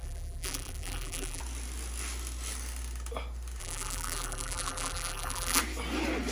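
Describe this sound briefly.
Utility knife blade cutting grasscloth wallpaper as it is trimmed into an inside corner: a few soft, scratchy cutting strokes and rustles of the paper.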